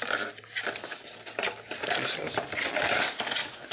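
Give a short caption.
Paper and cardboard packaging being handled: irregular rustling and crinkling with short scrapes and taps as the inserts are pulled out of the box.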